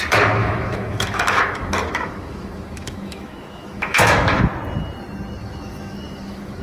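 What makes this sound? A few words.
metal knocks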